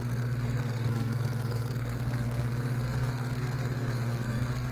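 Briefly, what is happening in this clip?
Small quadcopter's motors and propellers running with a steady buzzing whine, heard through its onboard camera's microphone, with a constant hiss over it.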